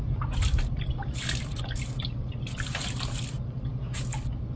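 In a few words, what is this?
trowel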